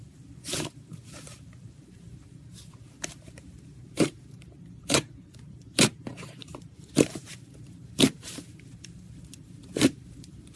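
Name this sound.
slime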